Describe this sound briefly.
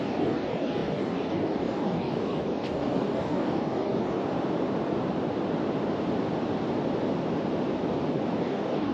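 Steady rush of North Sea surf breaking on the beach, mixed with wind on the microphone.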